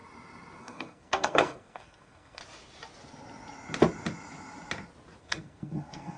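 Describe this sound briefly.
One-hand bar clamps and wooden pieces handled on a workbench while a frame is clamped up: scattered sharp clicks and knocks, some in quick clusters, as the clamps are set and tightened.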